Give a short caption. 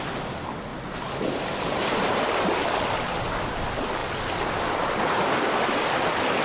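Sea waves breaking and washing onto the shore.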